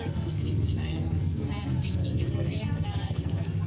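A woman talking, with a steady low rumble in the background.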